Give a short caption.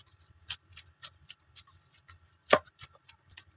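Gloved hands rubbing and kneading moistened semolina in a stainless steel plate: scattered light clicks and taps of fingers and dough against the metal.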